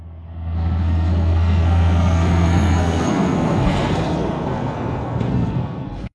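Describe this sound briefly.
A heavy diesel truck hauling a box trailer drives close past. Its engine hum swells into a loud rush of engine and tyre noise as it goes by.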